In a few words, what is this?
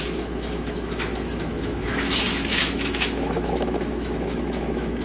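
aluminium foil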